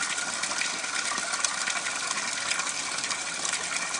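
Steady gushing and splashing of water in an aquaponics flood-and-drain bed: the pump's inflow keeps running into the bed while the bell siphon has started draining it.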